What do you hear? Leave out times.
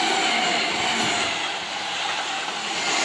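Seibu 30000 series electric train passing close by: the noise of its wheels on the rails with the whine of its electric traction motors drifting slowly in pitch.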